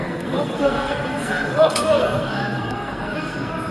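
Several people talking indistinctly in a large, echoing sports hall, with one sharp click or clap about two seconds in.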